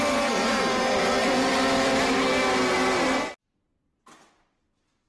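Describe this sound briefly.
Several two-stroke racing motorcycle engines revving hard, their pitches rising and falling over one another.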